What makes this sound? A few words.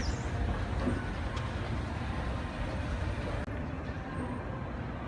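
mall ambience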